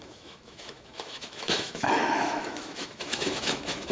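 Cardboard box and its white packing wrap rustling and scraping as a heavy item is worked out of the box by hand, with a sharp click about one and a half seconds in.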